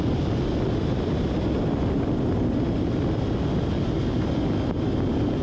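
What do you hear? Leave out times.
Steady rush of wind over the microphone as a rider slides at high speed down a steel zipline cable, with a faint, steady high whine from the trolley's pulleys running along the cable.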